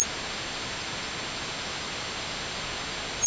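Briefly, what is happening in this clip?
A pure 7274 Hz sine-wave test tone, a single steady high-pitched whistle held without change.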